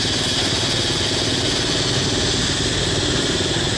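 An engine idling steadily, with a constant low rumble, under a steady high-pitched hum.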